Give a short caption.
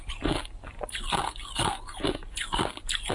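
Hard ice coated in matcha powder being bitten and chewed.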